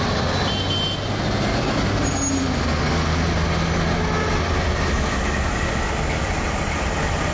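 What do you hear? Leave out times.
Mack DM600 truck's diesel engine running as the tractor unit pulls away and drives past.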